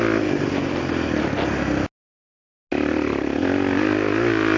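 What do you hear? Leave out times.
Dirt bike engine running close up while the bike is ridden, its pitch rising and falling as the throttle opens and closes.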